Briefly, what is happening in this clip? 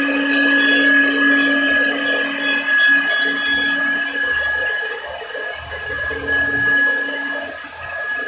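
Handheld electric fogger spraying sanitizer.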